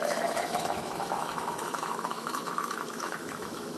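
Coffee poured from a stainless-steel French press into a metal travel mug: a steady stream of liquid filling the mug that tapers off toward the end.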